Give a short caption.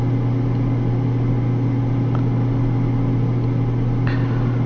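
Steady low background hum with a few faint small ticks.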